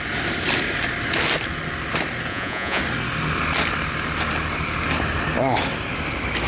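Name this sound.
footsteps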